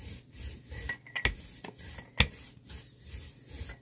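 A rubber brayer rolled back and forth over a gel printing plate, spreading paint with a repeated soft, sticky rasp. Two sharp clicks about one and a half and two and a half seconds in are the loudest sounds.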